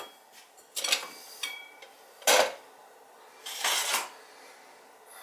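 Cut raw potato and carrot pieces being shifted about in a roasting pan, with a handful of separate knocks, scrapes and clinks of kitchenware; one clink about one and a half seconds in rings briefly, and the loudest knock comes about two and a half seconds in.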